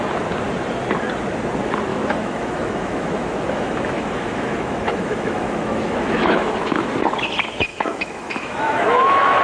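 Tennis ball struck by rackets in a serve-and-volley point: a sharp serve impact about six seconds in, then several quick racket hits and ball bounces within about a second and a half. Steady stadium crowd murmur underneath, with crowd applause rising near the end as the point finishes.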